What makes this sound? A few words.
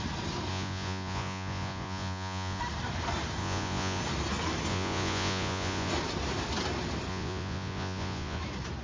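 fairground crowd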